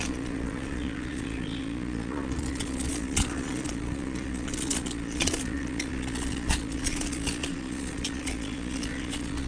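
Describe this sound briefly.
A dry bar of soap being cut with a utility-knife blade: crisp, irregular crunching and scraping as small cubes and thin slices break away. A steady low hum runs underneath.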